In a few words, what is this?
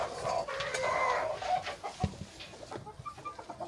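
chicken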